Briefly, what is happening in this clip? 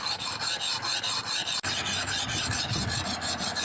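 Steel blade of a jungle survival knife being stroked fast back and forth across a flat sharpening stone, a rapid, steady scraping rhythm as the edge is sharpened.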